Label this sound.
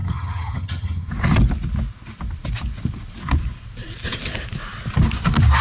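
power drill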